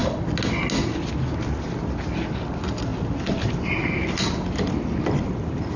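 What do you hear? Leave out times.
Scattered sharp clicks and light taps of pliers working at the plastic throttle lever housing on a Yamaha WaveRunner III 650's handlebar, during a throttle cable replacement.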